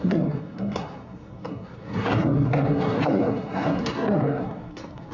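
Grand piano action being slid into its case: the wooden keyframe scraping along the key bed with a series of knocks, loudest about two to four seconds in.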